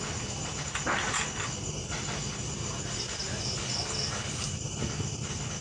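Crickets chirping in short trains of high pulses, twice, with a brief knock about half a second in.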